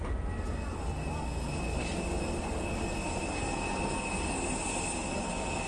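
Low steady rumble of an airport apron bus, joined from about half a second in by the high, steady whine of a jet airliner close by on the apron.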